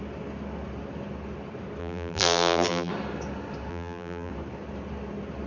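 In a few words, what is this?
pistol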